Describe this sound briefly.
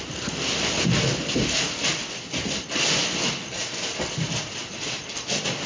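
Soft rustling and scraping with scattered clicks and a few dull thumps.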